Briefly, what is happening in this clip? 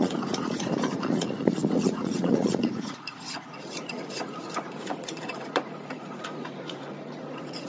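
Hand tool scraping along a teak walking-stick blank.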